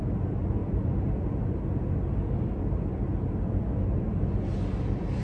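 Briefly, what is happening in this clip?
Steady low background rumble.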